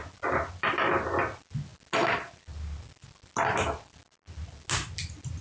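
K'nex plastic rods and connectors clicking and rattling as they are handled and fitted together, in a string of irregular short clatters.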